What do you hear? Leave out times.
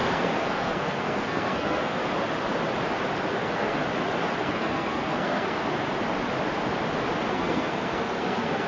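Glacial meltwater river rushing steadily over a gravel bed.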